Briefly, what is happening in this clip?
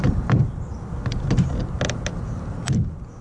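Long-handled lever pop-rivet tool being worked to set a rivet in a plastic kayak hull: a series of sharp metallic clicks and clacks as the handles are squeezed.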